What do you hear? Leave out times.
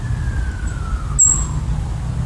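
Distant siren wailing slowly up and down, faint over a low rumble.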